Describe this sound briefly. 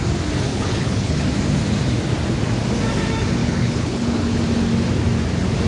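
Steady hiss of falling rain with the low rumble of road traffic underneath.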